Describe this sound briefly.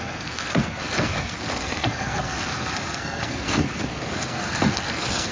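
Electric drivetrain of an Axial SCX6 Honcho 1/6-scale RC crawler whining as it crawls over rocks and dry leaves, with a few sharp knocks of tyres and chassis on rock. A creek rushes steadily underneath.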